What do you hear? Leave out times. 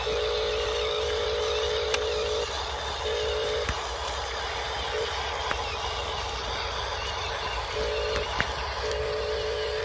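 Huina 1582 RC dump truck's electric drive whining as it crawls over dirt, the steady whine starting and stopping with the throttle several times.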